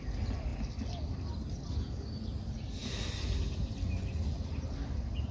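Outdoor ambience: a steady low rumble with a thin, steady high-pitched insect hum, and a brief rustle of bamboo leaves about three seconds in as the baby macaque shifts its grip.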